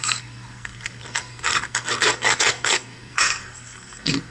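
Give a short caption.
A metal spoon scraping and clinking against a ceramic plate and bowl in irregular short strokes.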